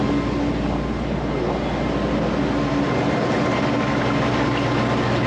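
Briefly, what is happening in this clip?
Steady machine hum and hiss with faint steady whining tones over it.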